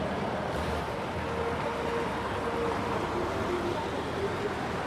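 Busy city street ambience: a steady wash of road traffic noise, with a few faint held tones that step in pitch partway through.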